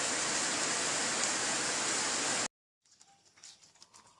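Pot of soup at a rolling boil: a steady, even hiss that cuts off suddenly about two and a half seconds in, leaving near silence with a few faint knocks.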